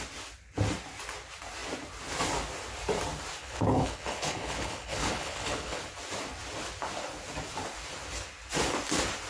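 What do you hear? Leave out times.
Plastic bubble wrap rustling and crinkling as it is pulled and handled in a cardboard box, with a few louder crackles.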